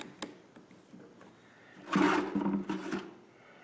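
Two small clicks as a new bit is fitted into a cordless drill's chuck, then the drill motor runs steadily for just over a second about halfway through.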